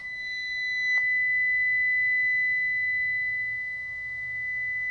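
Steady high-pitched 2 kHz tone played back to stand for hydrogen nuclei (protons in water) precessing at their Larmor frequency in Earth's magnetic field. It starts with a click a fraction of a second in, with a second click about a second in.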